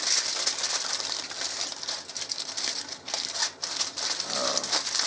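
Aluminium foil crinkling and crackling as gloved hands fold and crimp it closed around a foil pack, with a dense run of small crackles.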